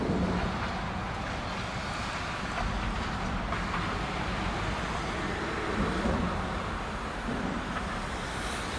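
Steady outdoor background noise: wind rumbling on the microphone over a distant hum of traffic, with no distinct events.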